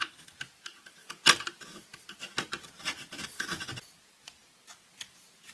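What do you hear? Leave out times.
Plastic spatula scraping white filler into a crack in a wooden chair frame.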